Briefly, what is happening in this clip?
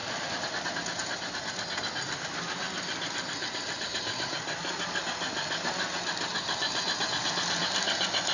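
Bachmann large-scale model steam train running on brass garden track: the locomotive's small electric motor and gears whir steadily with the wheels rattling over the rails.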